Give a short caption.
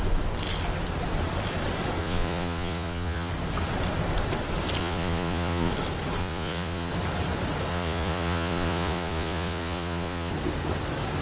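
Steady wash of ocean waves against the rocks, with wind rumbling on the microphone.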